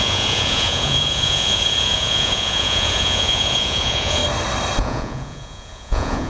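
Twin jet engines of a jet-powered semi truck running with a loud steady roar and a high whistle. The roar drops off suddenly about four and a half seconds in, and a single sharp bang follows about a second later, as the afterburners flare.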